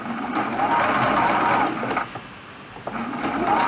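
Juki sewing machine stitching in two short runs with a brief stop between. Its bobbin area has just been cleared of a ball of lint that had made it squeak.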